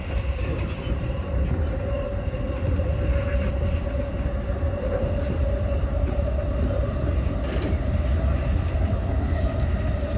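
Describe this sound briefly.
Electric commuter train running, heard from inside the front car: a steady rumble of wheels on rail with a continuous mid-pitched hum that wavers slightly in pitch, and a few faint clicks.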